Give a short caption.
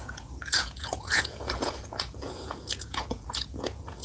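A person chewing a mouthful of nachos, with crunching and many short wet mouth clicks.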